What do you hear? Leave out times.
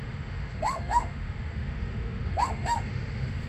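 Small shaggy dog yipping at play: short, high yips in quick runs of two or three, about five runs in all.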